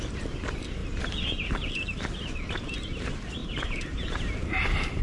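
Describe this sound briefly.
Footsteps of a person walking at a steady pace on a paved road, each step a short click.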